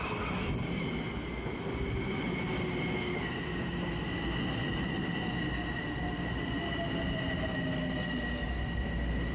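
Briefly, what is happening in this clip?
Metro-North M7A electric multiple-unit train pulling into the platform with a rumble of wheels on rail and a high whine that holds steady.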